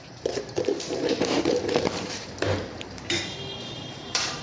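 Cumin seeds sizzling and crackling in hot oil with whole spices in a kadhai: the tempering is ready. A steel ladle strikes the pan with a ringing clink about three seconds in and again near the end.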